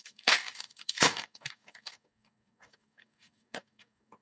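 A trading-card pack's plastic-foil wrapper crackling and tearing as it is ripped open, with two loud crackles about half a second and a second in. Then softer crinkles and a few light clicks as the cards are handled.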